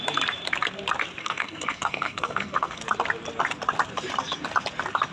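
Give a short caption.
Many people clapping: a dense, irregular patter of hand claps that goes on steadily.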